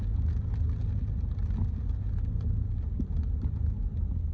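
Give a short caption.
Car driving on wet city streets.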